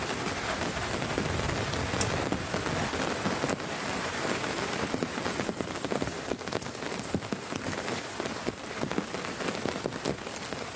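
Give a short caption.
Heavy rain pattering steadily on a tarp, dense with small drop impacts.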